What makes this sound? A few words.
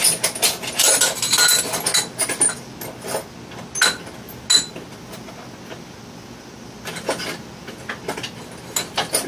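metal parts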